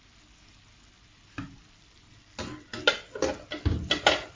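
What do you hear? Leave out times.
Sugar-and-lemon syrup boiling in a pot, with a faint steady bubbling.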